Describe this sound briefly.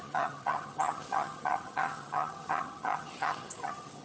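Wild turkey hen yelping.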